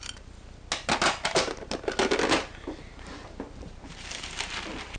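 Handling noise from a handheld camera: a run of loud rustles and knocks about a second in, lasting about a second and a half, with a softer rustle near the end.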